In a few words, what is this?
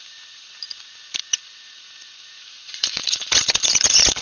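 handling noise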